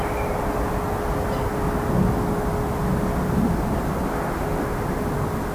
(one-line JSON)
{"title": "Glorieta, NM, so called USA - GLORIETA more fresh july", "date": "2018-07-01 10:44:00", "latitude": "35.57", "longitude": "-105.76", "altitude": "2253", "timezone": "America/Denver"}